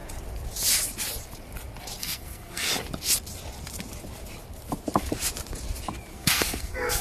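Grand Griffon Vendéen puppy sniffing in short bursts with its nose in the crevices of a rock pile, scenting a blood trail. A few faint clicks come about five seconds in.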